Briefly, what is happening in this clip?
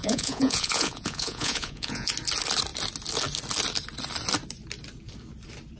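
Foil wrapper of a Topps baseball card pack being crinkled and torn open by hand.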